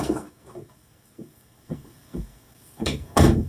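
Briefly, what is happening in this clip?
Scattered knocks and thumps of household objects being picked up and set down while tidying a bedroom.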